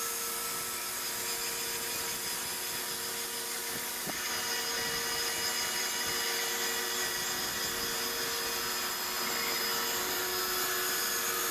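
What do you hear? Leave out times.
6-foot-wide bandsaw mill running steadily as its band blade cuts a slab lengthwise through a willow log: a constant drone with a few held whining tones over it.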